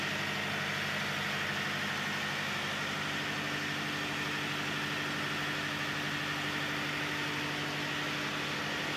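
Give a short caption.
Marine diesel engines running steadily in a tugboat's engine room: a loud, even drone that holds one speed throughout.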